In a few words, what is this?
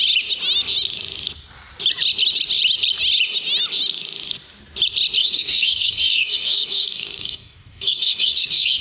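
bird recording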